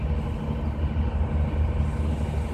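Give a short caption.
A machine engine, most likely the boom lift's, drones steadily at a constant speed.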